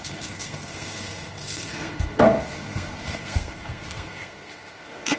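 Spice jars and shakers being handled on a kitchen counter: light clicks and rattles, with one sharp knock just under two and a half seconds in and a smaller one near the end.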